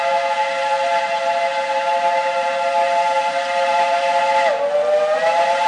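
Steam locomotive whistle blowing a long, steady chime of several notes at once; about four and a half seconds in it breaks off briefly and sounds again, its pitch sagging and rising as the second blast goes on.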